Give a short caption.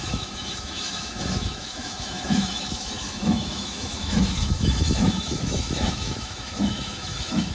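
Steam locomotive 80154, a BR Standard Class 4 2-6-4 tank engine, pulling away with its train.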